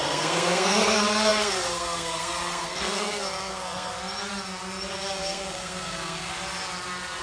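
DJI Phantom quadcopter's four propellers spinning up for takeoff: a buzzing whine rising in pitch and loudest as it lifts off, wavering in pitch as it climbs, then settling into a steady hover.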